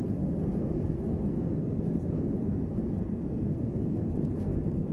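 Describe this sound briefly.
Airbus A320 cabin noise during the takeoff roll and climb-out.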